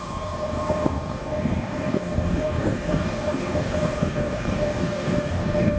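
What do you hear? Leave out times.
Freight train of tank wagons behind a Class 186 electric locomotive running through at speed: a steady rumble of wheels on rail with irregular knocks and a steady high whine.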